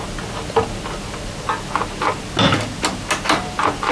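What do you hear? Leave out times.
Rapid, irregular clicking from the Tektronix 465 oscilloscope's controls being turned back and forth by hand, working freshly sprayed contact cleaner into the pots and switches.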